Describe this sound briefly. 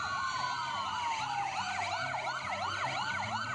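Several fire engine sirens sounding together.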